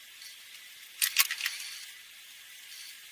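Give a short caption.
Felt-tip Promarker scratching and dabbing on paper: a faint, hissy scratching.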